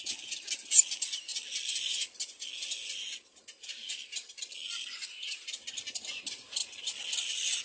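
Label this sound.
cormorant chick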